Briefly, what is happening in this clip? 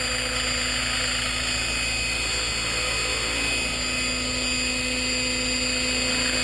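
Align T-Rex 600 RC helicopter's rotors and drive running with a steady whine at flying head speed.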